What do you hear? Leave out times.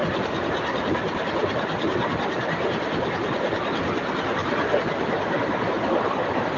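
Power loom running at speed: a loud, steady, fast mechanical clatter that does not let up.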